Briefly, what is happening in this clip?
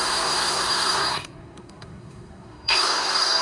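DCK KDJZ03-13 cordless brushless drill-driver in low gear, screw mode, driving a 2-inch, thick-shank screw into mahogany. The motor whines steadily in several long runs with short pauses between them.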